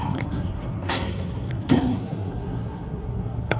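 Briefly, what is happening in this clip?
Pickleball paddles striking a plastic pickleball in doubles rallies.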